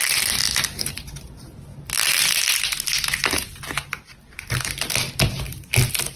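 Dry clay coatings cracking and crackling as they are squeezed and crushed by hand, in two loud bursts, then smaller crackles as the broken clay is pressed into slime.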